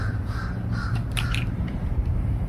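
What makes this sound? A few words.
bird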